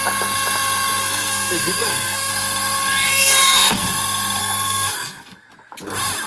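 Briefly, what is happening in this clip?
Small electric hydraulic log splitter: knocks and handling clatter as a log is set on the beam.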